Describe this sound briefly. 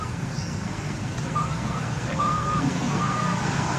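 Four short, thin, whistle-like animal calls, each rising slightly in pitch.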